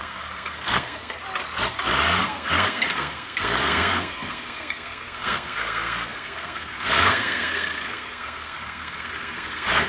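Off-road 4x4's engine idling and revving hard in repeated surges, about five times, as it crawls up a steep rocky gully.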